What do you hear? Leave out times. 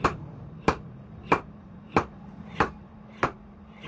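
Sledgehammer blows on a red-hot steel car axle on an anvil block.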